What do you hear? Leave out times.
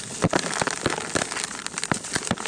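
Dry, dusty moulded red dirt bars crushed by hand, crumbling with dense, irregular crunches and crackles as loose crumbs and powder fall into a plastic tub.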